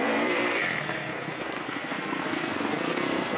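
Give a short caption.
Kawasaki KX-F four-stroke single-cylinder motocross bike engine heard from on board while riding.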